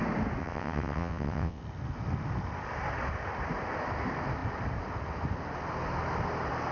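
Chiltern Turbo (Class 165) diesel multiple unit running slowly past the platform: steady engine and wheel rumble, with wind buffeting the microphone.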